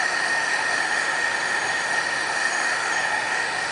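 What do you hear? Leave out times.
Handheld craft heat tool running continuously, its fan blowing hot air with a steady whine, drying wet watercoloured paper.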